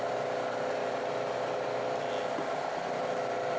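Milling machine spindle running steadily with a center drill in the chuck: an even hum holding a few steady tones.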